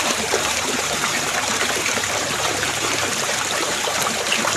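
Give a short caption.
Running water trickling and splashing steadily, without a break.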